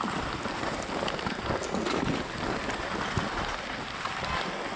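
Wind buffeting a moving action camera's microphone: a steady rushing hiss with low rumbling and a few faint clicks.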